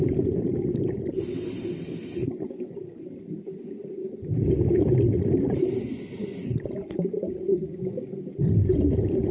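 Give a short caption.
Scuba diver breathing through a regulator underwater.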